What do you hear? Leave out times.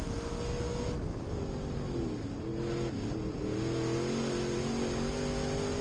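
Street stock dirt-track race car's V8 engine heard from inside the cockpit, running hard lap after lap.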